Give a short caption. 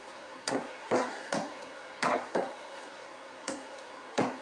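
A fork stabbing into the hard rind of spaghetti squash halves: about nine sharp knocks at an uneven pace.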